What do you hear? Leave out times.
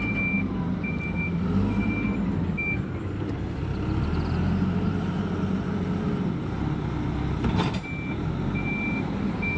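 Hidromek 102S Supra backhoe loader's diesel engine running, its note rising and falling with the throttle as the machine works.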